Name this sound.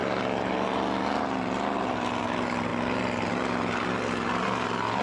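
truck engine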